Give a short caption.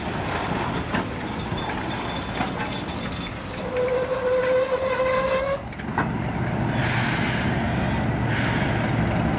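Train rolling past slowly, wheels clattering over the rail joints.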